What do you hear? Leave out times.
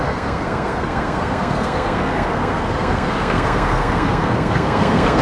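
Traffic on a busy city street.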